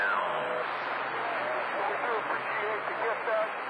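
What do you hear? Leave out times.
CB radio receiving long-distance skip on channel 28 (27.285 MHz): a jumble of garbled, overlapping voices in static.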